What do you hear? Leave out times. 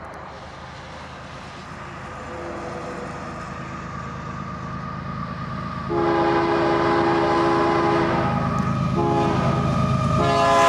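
BNSF diesel freight locomotive's air horn sounding for a grade crossing as the train approaches, several notes at once.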